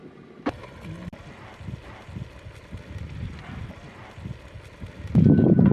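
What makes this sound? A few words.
pot lid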